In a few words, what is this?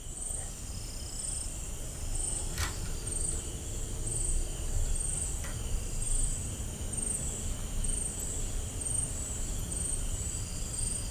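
insects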